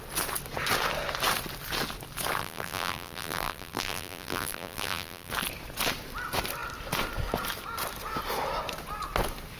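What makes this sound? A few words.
footsteps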